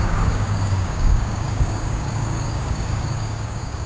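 Crickets chirring steadily as two thin high tones, with a low rumble about a second in.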